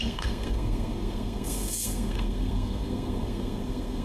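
Bottle opener working the metal crown cap off a glass beer bottle: a few light metal clicks, then a short hiss of escaping gas about two seconds in.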